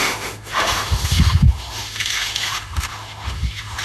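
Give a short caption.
An African elephant drinking from a shallow muddy puddle, its trunk drawing up and splashing water in irregular trickles and sloshes. A few low thumps come in among the splashes.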